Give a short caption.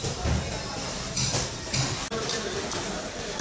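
A heavy butcher's knife chopping through raw chicken and striking a wooden chopping block.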